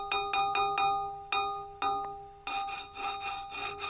Sound effects > Objects / House appliances
Hitting and rubbing a metallic railing using a contact microphone through a TASCAM DR-05X